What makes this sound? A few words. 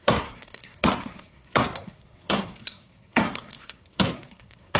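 hammer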